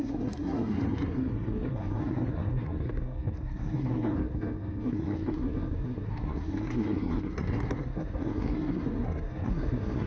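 Wind buffeting the microphone and the rolling rumble of a Dualtron Thunder electric scooter riding at speed along an asphalt path.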